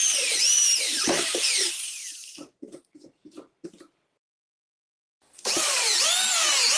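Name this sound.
electric drill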